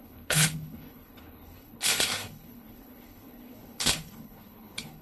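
A hand tool knocking and scraping at a mud-plastered wall during electrical work: five sharp cracks, the second a longer scrape lasting about half a second.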